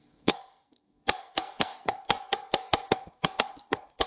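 Knife chopping on a plastic chopping board: one chop about half a second in, then a quick run of chops, about five a second, from just over a second in.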